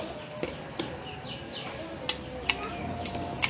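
Metal spoon stirring in a steel wok, with a handful of sharp clicks as it knocks and scrapes against the pan. Faint bird chirps in the background.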